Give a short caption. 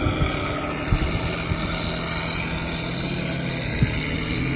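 Simulated P-47 warbird engine idling steadily, played by an MrRCSound 4.1 sound module through transducers fitted in a 1600 mm RC P-47 model. Wind rumbles on the microphone.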